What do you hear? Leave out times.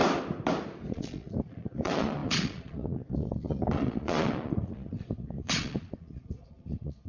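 Gunshots at a shooting range: about two dozen sharp reports, some in quick succession, among them the shots of a .45 Colt Uberti 1873 Cattleman single-action revolver.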